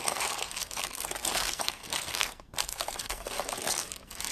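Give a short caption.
Baking parchment crinkling as it is crumpled and pressed into a glass casserole dish.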